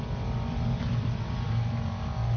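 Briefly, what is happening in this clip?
Jeep CJ-7's engine running steadily at low crawling revs as it climbs out of a rock trench.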